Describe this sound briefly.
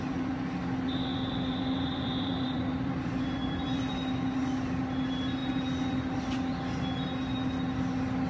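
Electric train power car of a Taiwan Railways E1000-series push-pull Tzu-Chiang express standing at the platform, its electrical equipment giving a steady hum.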